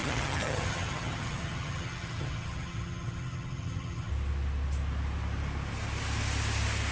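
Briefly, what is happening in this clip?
City street traffic.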